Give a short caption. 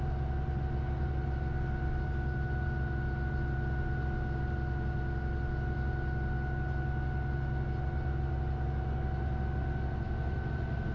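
New Flyer D40LFR diesel city bus running, heard from inside.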